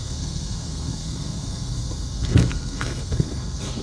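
Two sharp knocks about a second and a half apart, the second the louder, with a few light taps between them, from sneakers being handled in their cardboard shoebox, over a steady hiss.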